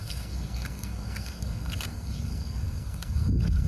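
Small snaps and ticks of a bitter melon being broken apart by hand, over a faint steady insect trill and a low rumble. A louder low thump comes about three and a half seconds in.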